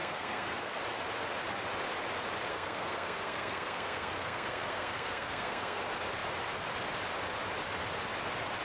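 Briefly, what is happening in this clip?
Water cascading down the stone walls of the 9/11 Memorial reflecting pool and splashing into the basin: a steady, unbroken rush.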